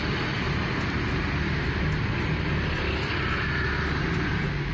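Street traffic noise with motorbike engines running close by, a steady low rumble.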